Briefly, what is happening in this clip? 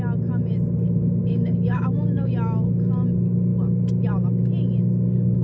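Steady low hum of a car running, heard from inside the cabin, with a woman's voice talking over it.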